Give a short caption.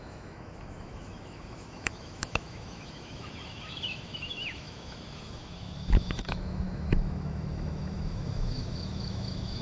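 Forest ambience: insects droning steadily at a high pitch, with birds giving many short chirps.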